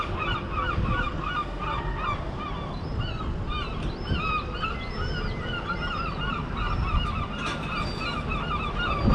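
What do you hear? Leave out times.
A flock of birds giving repeated short honking calls, many voices overlapping, over a low rumble.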